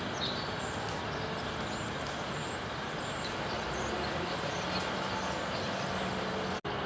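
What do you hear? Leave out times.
Steady, faint outdoor background noise, a low rumble and hiss, with a few faint high bird chirps scattered through it.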